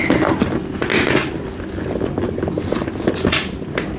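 Leather handbag and its detachable strap being handled, with a few light clicks and taps from the metal hardware, the sharpest about a second in, over a soft rustle.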